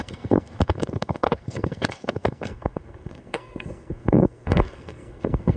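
Irregular sharp clicks and knocks of the metal shaft coupling halves on a Grundfos LCSE centrifugal pump being pried apart and lifted off the shaft by hand.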